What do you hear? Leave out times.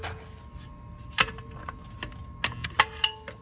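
Stud-welder dent puller welding pins onto a motorcycle's metal gas tank.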